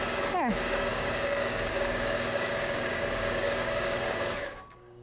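Longarm quilting machine stitching steadily during free-motion quilting, then stopping about four and a half seconds in, leaving a faint hum.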